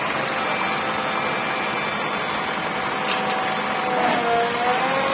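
JCB backhoe loader's diesel engine and hydraulics running under load as the backhoe arm works against a stuck tractor, giving a steady machine whine. The whine's pitch dips and then rises a little about four seconds in.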